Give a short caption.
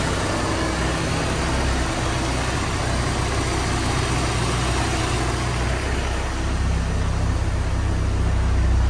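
Porsche 944 S2's 3.0-litre inline four-cylinder engine idling steadily just after a cold start.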